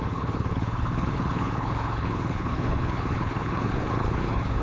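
Royal Enfield Himalayan motorcycle's single-cylinder engine running at low, steady revs while the bike is ridden slowly.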